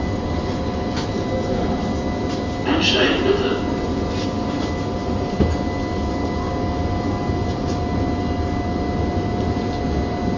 Moritzplatz Untergrund
Der Zugverkehr auf der Linie 8 ist zur Zeit unregelmäßig. Das Leben ist unregelmäßig.
Berlin, Deutschland, European Union